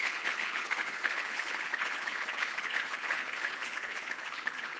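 Audience applauding: a dense, steady clapping of many hands that thins out and fades at the very end.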